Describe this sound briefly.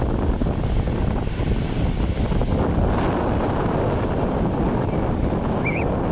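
Ocean surf washing up the beach, with a steady rumble of wind on the microphone.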